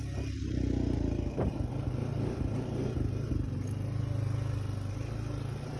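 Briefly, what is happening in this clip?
Honda utility ATV's single-cylinder four-stroke engine running under way.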